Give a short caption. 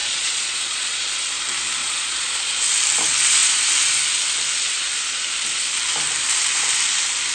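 Diced chicken and onion sizzling in a hot non-stick frying pan while being stirred with a slotted spatula, with a few faint knocks of the spatula.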